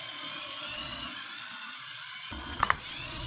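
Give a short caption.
Small electric gear motors of a Robo Wunderkind toy robot whirring as its wheels spin, the whine wavering in pitch.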